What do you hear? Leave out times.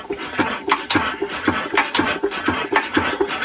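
Single-cylinder Imperial Super Diesel hit-and-miss engine being turned over by hand crank in an attempt to start it, a quick, even run of mechanical clicks as the flywheels spin, without the engine catching.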